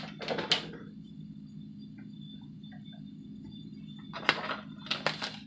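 Light clicks and taps from handling a makeup brush and eyeshadow palette, in two short clusters, at the start and again about four and a half seconds in, over a steady low hum.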